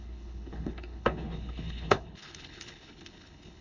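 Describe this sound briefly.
Tableware being handled: two sharp clinks of a rice paddle against a ceramic bowl and the rice cooker's inner pot as rice is served, over a low steady hum.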